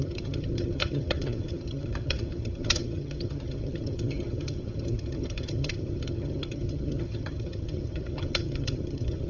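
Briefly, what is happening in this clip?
Wood fire burning in a fireplace: a steady low rumble of flames with irregular crackles and pops from the burning logs, a few of them sharper and louder.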